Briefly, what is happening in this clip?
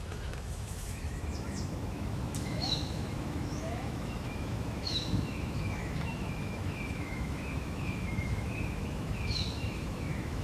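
Outdoor ambience.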